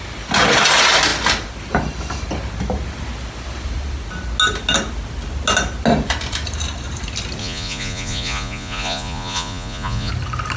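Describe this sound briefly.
Herbal tea being poured from a glass saucepan through a small metal strainer into a mug: a faint trickle of liquid with clinks and knocks of glass and metal cookware.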